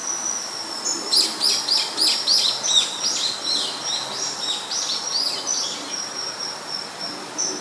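A bird calling: a rapid run of shrill high notes, about four a second, each dropping steeply in pitch, starting about a second in and lasting about five seconds. Under and after it runs a thin, steady, high whine.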